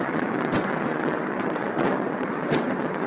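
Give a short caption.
Many distant fireworks and firecrackers going off at once across the city: a continuous dense rumble of overlapping bangs.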